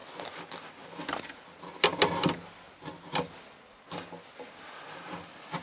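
A chisel paring and shaving the wood along the edge of a freshly cut log notch: a string of short, irregular scraping cuts, the loudest a little under two seconds in.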